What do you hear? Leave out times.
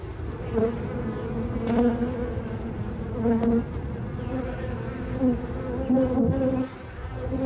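Honey bees buzzing around a swarm that is entering a hive: a steady hum.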